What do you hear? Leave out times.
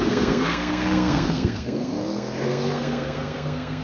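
Turbocharged 388-cubic-inch LS V8 in a 1987 Volvo wagon making a full-throttle drag-strip launch.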